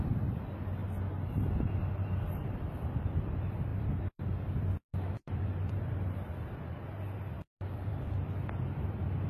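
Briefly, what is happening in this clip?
Steady city traffic noise with indistinct voices of bystanders mixed in. The sound cuts out completely for an instant several times.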